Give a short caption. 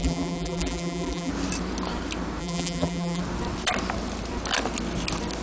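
Handling noise from a dismantled Hermle mantle clock movement.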